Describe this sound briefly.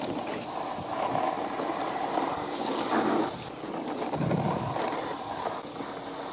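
Ryobi 18V ONE+ battery-powered sweeper running, its motor-driven brushes sweeping grass clippings and grit off a concrete footpath and curb.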